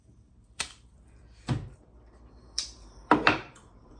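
Crab claw shell being cracked and picked apart for the meat: a few sharp cracks and clicks, the loudest about three seconds in.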